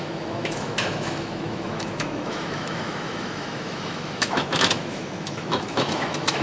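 Motorcycle engine assembly line running: a steady machine hum with scattered sharp metallic clicks and clanks, and a quick cluster of them a little past the middle.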